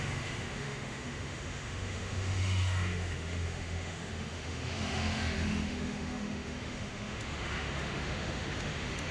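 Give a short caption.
Tata Vista's turbo-diesel engine running with the bonnet open.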